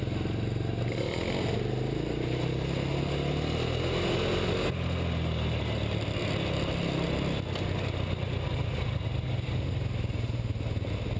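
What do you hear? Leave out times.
2003 Honda TRX 90 quad's small single-cylinder four-stroke engine running under way, its pitch stepping up and down as the throttle is worked, heard from the rider's helmet camera.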